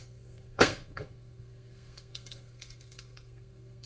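Metal clacks of a Walther PPK pistol's slide being racked one-handed against a surface, with an empty magazine in, to clear the chambered round. There is a sharp click at the start and the loudest clack about a second in, followed by a few light clicks.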